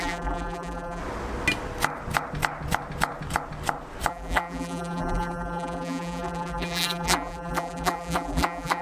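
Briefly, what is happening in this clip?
Water bubbling in a small saucepan as enoki mushrooms are dropped in.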